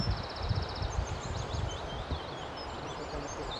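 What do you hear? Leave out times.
Steady wind noise with irregular low gusts buffeting the microphone, while small birds call over and over in short, high-pitched trills.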